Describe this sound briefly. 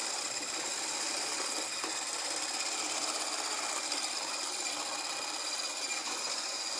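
Cuisinart variable-speed hand blender with a whisk attachment running steadily, whipping egg whites in a tall beaker: a steady high motor whine over the whirring of the whisk.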